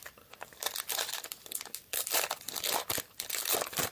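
Foil booster pack wrapper of Pokémon trading cards crinkling as it is handled, a dense run of sharp crackles starting about a second in.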